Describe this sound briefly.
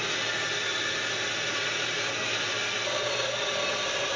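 Bandsaw running and cutting a curve through a thick red cedar board: a steady motor hum under the hiss of the blade in the wood.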